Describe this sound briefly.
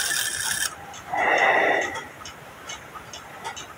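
Antique cuckoo clock's brass movement turned by hand at the minute hand arbor.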